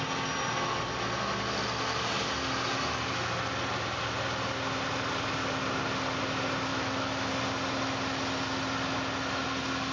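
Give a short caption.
John Deere 5830 self-propelled forage harvester chopping maize, with the tractors hauling its silage trailers alongside; the engines and machinery run steadily, giving a continuous drone with a held hum.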